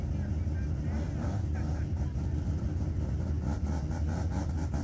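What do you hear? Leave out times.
Mazda RX-7 (third-generation FD) rotary engine idling close by, a loud, steady low drone with no pauses.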